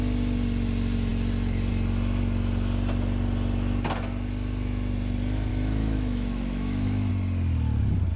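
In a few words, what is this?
motorcycle engine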